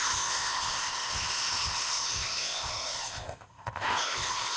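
Flywheel of a friction-powered toy fire truck whirring with a steady high whine as it is pushed along artificial turf to spin it up. The whine falls in pitch and dies away about three seconds in, then starts again as the truck is pushed once more.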